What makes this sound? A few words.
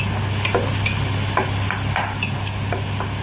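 stirring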